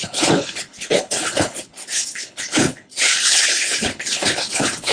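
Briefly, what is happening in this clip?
Plastic snack packets and grocery wrappers rustling and crinkling as they are handled, with light knocks as items go into a plastic storage bin.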